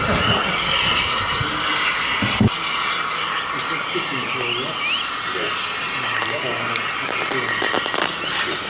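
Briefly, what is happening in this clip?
Bulleid Battle of Britain class steam locomotive 34070 Manston drifting slowly in with a steady hiss of steam.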